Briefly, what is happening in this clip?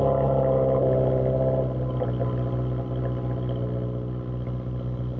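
2015 Subaru WRX turbocharged flat-four with a Nameless axleback exhaust starting up cold.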